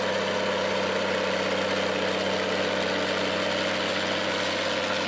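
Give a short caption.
Minneapolis-Moline tractor engine idling steadily.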